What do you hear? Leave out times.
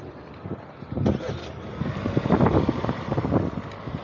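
Wind buffeting the microphone on a moving bicycle, an uneven low rumble that surges and drops, mixed with street traffic.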